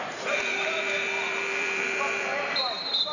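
A gymnasium scoreboard buzzer sounds steadily for about two seconds, followed by a short, higher tone about two and a half seconds in.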